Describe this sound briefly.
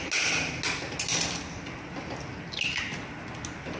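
Eggs being cracked into a glass bowl.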